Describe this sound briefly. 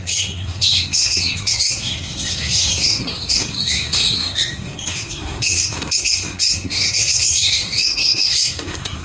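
Many caged lovebirds chattering at once, a dense stream of rapid, shrill chirps and squawks with no break.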